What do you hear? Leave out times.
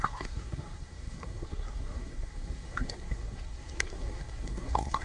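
Small splashes and drips of water around a wading angler handling a fish and his line, with scattered light clicks and knocks over a low rumble.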